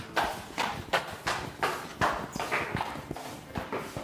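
Footsteps on a hard floor: sharp, even steps at a quick steady pace of nearly three a second.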